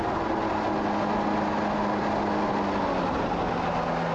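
2017 Kawasaki SX-R 1500 stand-up jet ski's four-cylinder four-stroke engine running steadily at speed, with a loud rush of wind and water. The engine note drops slightly about three-quarters of the way through.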